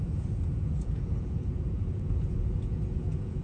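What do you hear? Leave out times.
Cabin noise inside an Airbus A320 during landing.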